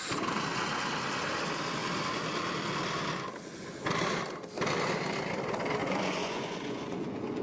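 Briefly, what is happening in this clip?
Miniature live-steam model of a DSB class F tank locomotive under way: exhaust chuffing over a hiss of steam.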